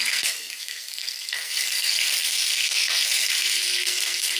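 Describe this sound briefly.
Nigella seeds and a slit green chilli sizzling and crackling in hot mustard oil: the tempering frying, with a few sharp pops.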